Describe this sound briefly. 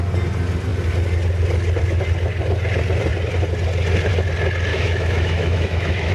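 Amtrak diesel locomotive giving a horn salute.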